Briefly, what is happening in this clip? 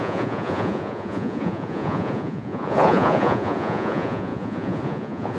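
Wind buffeting the microphone of a camera mounted outside a moving car, over road and traffic noise.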